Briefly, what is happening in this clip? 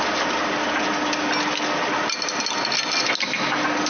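Twin-shaft shredder running with a steady hum while its steel cutter discs crunch and crack plastic toys and Play-Doh tubs.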